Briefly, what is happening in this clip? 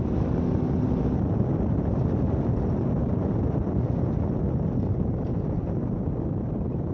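1972 Ford Bronco race truck's engine running hard at speed under a heavy rush of wind and off-road noise.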